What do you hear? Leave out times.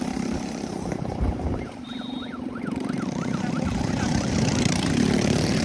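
Motorcycle engines running steadily as a group of bikes rides along a road, heard from a moving motorcycle.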